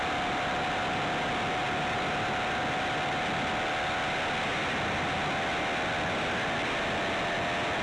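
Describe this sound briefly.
Small two-stroke engine on a motorized bicycle running steadily under way at cruising speed, over a loud rush of noise.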